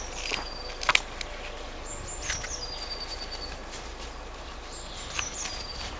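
A small songbird calls three times, each call a brief high note stepping down to a held, steady whistle. Under the calls are a few light crunches and clicks from the dog moving about in the snow, the sharpest about a second in.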